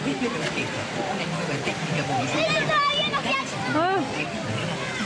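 High-pitched voices calling out, with a couple of brief shouts about two and a half and three and a half seconds in, over a steady wash of water noise.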